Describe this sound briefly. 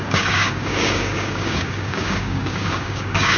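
Dough being kneaded by hand on a floured worktop: faint soft rubbing and pressing strokes.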